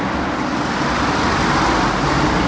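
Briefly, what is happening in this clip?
Road traffic.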